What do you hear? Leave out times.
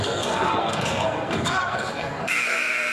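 Live basketball game sounds in a gymnasium: voices of players and crowd calling out and a ball bouncing on the hardwood floor.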